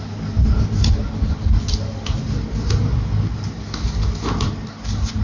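Knit work glove with a coated palm being pulled on over the wrist and its cuff tugged: soft fabric rubbing with scattered light clicks over a low rumble.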